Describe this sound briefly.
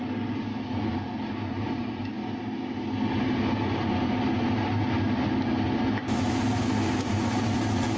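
Steady low mechanical hum over a pot of beef soup at a boil.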